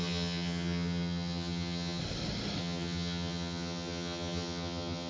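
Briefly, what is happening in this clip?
CLAAS Jaguar 980 self-propelled forage harvester running on its twin Mercedes-Benz six-cylinder diesels, a steady engine note.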